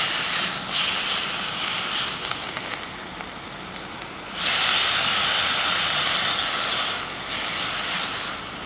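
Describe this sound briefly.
Wagyu beef sizzling on a hot iron griddle plate over a campfire as it is turned with chopsticks.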